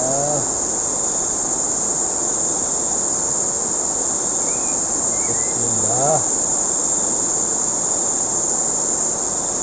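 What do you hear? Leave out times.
Steady high-pitched insect chorus over the even rush of a swift river.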